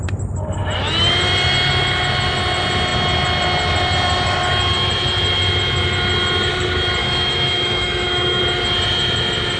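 Handheld cordless vacuum switched on about half a second in, its motor spinning up to a steady high whine as it sucks up honey bees from a beehive for a mite sample.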